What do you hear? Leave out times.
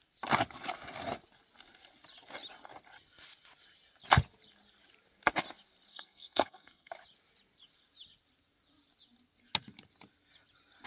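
Irregular knocks and clatter of objects being handled, with short scraping rustles between.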